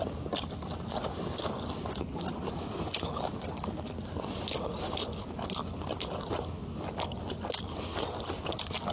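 Close-up chewing and biting of Mongolian shorlog, grilled meat skewers: irregular wet mouth clicks and smacks as the meat is eaten.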